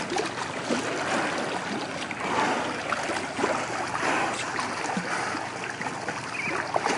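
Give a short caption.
Pool water splashing and lapping as dolphins surface and move at the edge of the pool.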